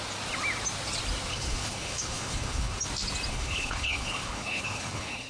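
European goldfinch calling: scattered short, high chirps and quick sweeps over a low rumble, stopping abruptly near the end.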